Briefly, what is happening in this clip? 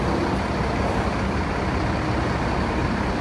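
Steady road traffic on a busy city street, cars, buses and trucks running past.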